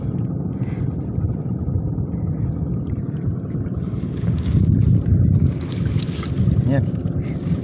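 Wind rumbling on the microphone, with water splashing and seagrass rustling as hands search through shallow tidal water. The splashing grows louder for about two seconds midway.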